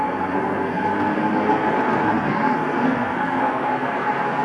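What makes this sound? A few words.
train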